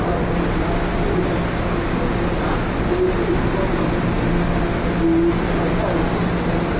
Taipei Main Station, Taiwan - On the platform
On the platform waiting for the train, Message broadcasting station, Sony PCM D50 + Soundman OKM II
台北市 (Taipei City), 中華民國